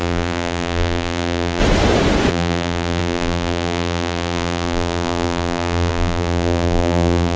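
Sea surf breaking and washing up a pebble beach, a steady rush that swells and eases with each wave, with wind buffeting the microphone in low gusts.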